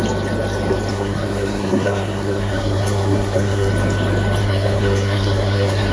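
Aquarium water noise: bubbling and trickling water over a steady low hum, as from air-driven sponge filters. It gets a little louder about halfway through.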